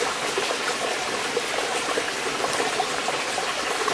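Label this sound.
water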